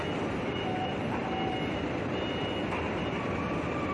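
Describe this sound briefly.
Steady industrial roar from a running tilting rotary aluminium-melting furnace and a forklift working at its mouth, with a few faint thin squeals here and there.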